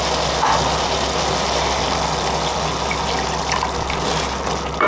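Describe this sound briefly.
Spiced curry paste sizzling and frying in a kadai while a wooden spatula stirs and scrapes it, with the odd sharp knock of the spatula on the pan.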